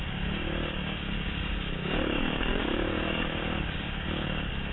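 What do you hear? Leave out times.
Dirt bike engine running while being ridden along a rough trail, revving up and down with the throttle, with a few sharp knocks from the bumps.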